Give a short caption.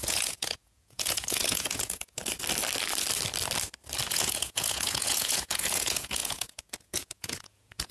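A toy blind bag being crinkled and torn open by hand: irregular bursts of packaging rustle and tearing with short breaks between them.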